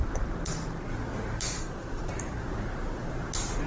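Computer keyboard being typed on in scattered keystrokes, with three sharper clicks standing out about 0.5, 1.4 and 3.3 seconds in, over a low steady background hum.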